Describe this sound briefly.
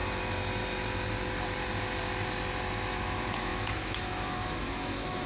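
Steady drone of running shop machinery.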